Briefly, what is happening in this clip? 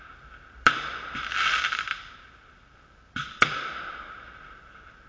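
Fireworks shells firing and bursting one after another.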